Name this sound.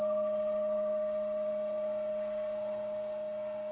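singing bowl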